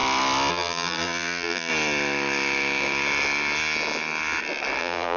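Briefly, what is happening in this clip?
110 pit bike's single-cylinder four-stroke engine revving loudly as the bike pulls away across grass.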